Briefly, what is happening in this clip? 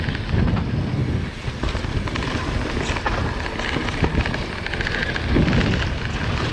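Wind rushing over the microphone and a Marin Alpine Trail XR mountain bike's tyres rolling fast over a rough dirt trail, with occasional knocks and clatter as it hits bumps.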